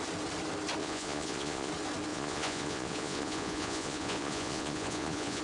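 A small jaw crusher running with a steady hum as its jaws grind and break lumps of granite, with scattered sharp cracks of stone splitting.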